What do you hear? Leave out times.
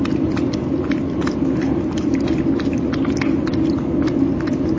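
Domestic cat licking a lickable paste treat out of a small glass cup.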